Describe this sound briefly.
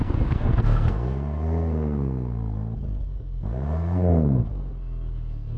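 2023 Volkswagen Golf GTI's 2.0-litre turbocharged four-cylinder engine revving.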